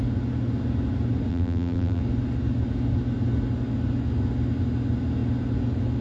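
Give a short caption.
Steady low background hum in a workshop, with a few brief light clinks of tools and parts being handled during soldering.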